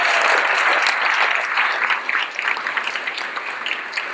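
A large indoor audience applauding. The clapping is dense at first, then thins into separate claps and fades toward the end.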